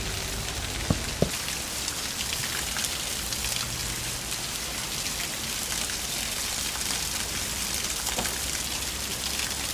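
Water from a small waterfall pouring and splashing onto rocks and a person standing under it: a steady, even spatter. Two sharp knocks about half a second in.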